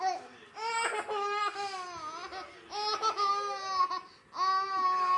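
Baby laughing and squealing in high-pitched bouts, about four of them, the last a long held squeal near the end.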